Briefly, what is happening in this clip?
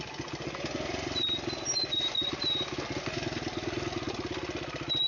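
Honda XR100R's small four-stroke single-cylinder engine running at low, steady revs as the dirt bike picks its way slowly over rough trail.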